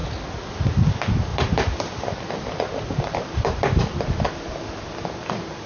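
Handling sounds from spreading sauce on pizza dough with a metal spoon and a plastic squeeze bottle. Scattered light clicks and soft thumps come in two clusters, about a half and three and a half seconds in.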